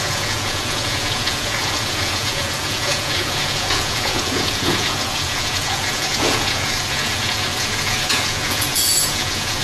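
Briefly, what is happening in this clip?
Chicken pieces in masala sizzling steadily in oil in a metal kadai as they are sautéed dry (kosha).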